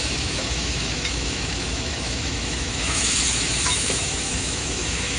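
Hariyali-marinated chicken and tilapia fillets sizzling steadily on the hot, oiled grate of a propane gas grill. The sizzle grows a little louder for a moment about halfway through.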